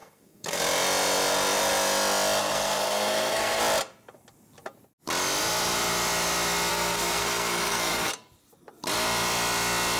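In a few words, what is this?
air hammer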